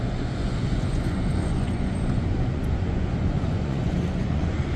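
Steady low engine rumble of a Thames Clipper (Uber Boat) river bus running along the river, mixed with the river's general drone.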